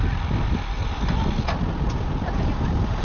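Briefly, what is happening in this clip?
Wind rumbling on an action camera's microphone during a bicycle ride: a loud, unsteady low rumble with no distinct events.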